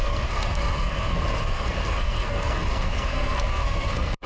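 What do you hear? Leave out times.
Wind buffeting the microphone of a bicycle rider at speed, a steady heavy rumble.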